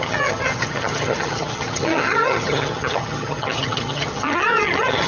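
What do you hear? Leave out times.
A dog whimpering: three short, high-pitched cries that waver up and down.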